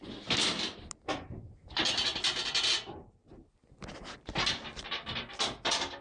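Irregular scraping, rustling and knocking of people moving about and handling things inside the locomotive's body, in several bursts of about a second each.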